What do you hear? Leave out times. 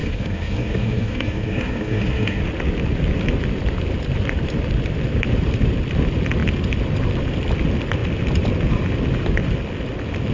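Riding noise from a camera on a mountain bike moving along a dirt track: a steady low rumble of wind on the microphone and tyres rolling, with many small scattered clicks and rattles.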